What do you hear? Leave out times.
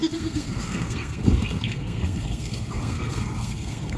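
Boer goats bleating, a few short calls.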